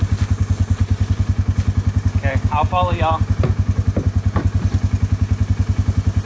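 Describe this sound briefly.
Polaris side-by-side UTV engines idling, a steady low throb.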